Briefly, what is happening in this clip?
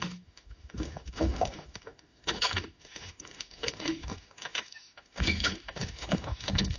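Wooden knocks and thumps of pine logs being rolled with a cant hook.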